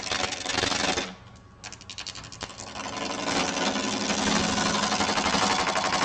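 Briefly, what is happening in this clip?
A gouge cutting a wet, out-of-round log section spinning on a wood lathe at about 700 RPM: a rough, rapid chattering scrape as the tool meets the uneven blank each turn.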